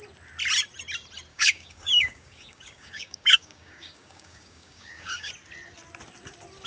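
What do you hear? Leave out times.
Common mynas chattering: many short, harsh squawks and chirps in quick runs, over and over with brief gaps.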